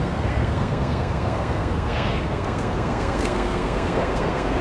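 Outdoor city ambience: a steady low rumble of distant traffic with a few faint bird chirps, the clearest about two seconds in.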